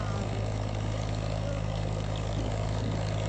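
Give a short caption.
Eicher tractor's diesel engine running steadily with an even low hum, its pitch holding constant throughout.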